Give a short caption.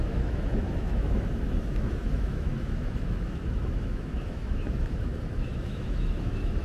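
Outdoor city ambience: a steady low rumble of road traffic.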